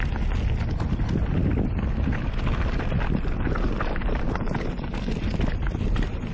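Mountain bike riding fast down a rocky dirt singletrack: a steady stream of clattering and knocking as the tyres hit stones and the bike rattles over the bumps, with wind rumbling on the action camera's microphone.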